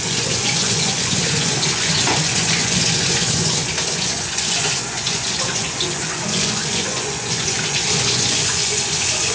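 Faucet water running steadily into a plastic utility sink, splashing over a protein skimmer cup whose neck is being scrubbed out by hand with a sponge.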